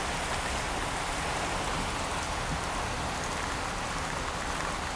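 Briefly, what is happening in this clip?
Steady rain falling onto flooded street water, an even hiss with a low, uneven rumble underneath.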